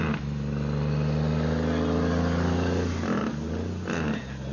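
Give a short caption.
Cummins L10 diesel engine of a straight-piped Leyland truck, heard from inside the cab while driving: a loud, steady engine note that shifts in pitch and breaks off briefly several times.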